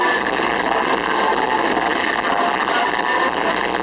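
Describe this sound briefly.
Live church praise band with drums, keyboard and electric guitar playing with a large crowd, recorded so loudly that it comes through as a dense, steady wall of noise.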